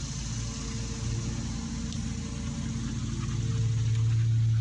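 A motor running steadily with a low hum, growing a little louder about four seconds in.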